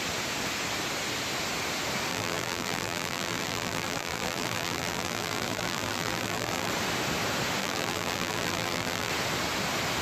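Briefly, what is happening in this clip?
Sandblasting nozzle firing walnut-shell media with compressed air against a painted concrete wall: a loud, steady hiss.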